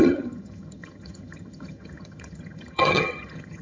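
Glass lid of a slow cooker being handled and lifted off: a sharp clink at the start, then another clink with a brief ring about three seconds in.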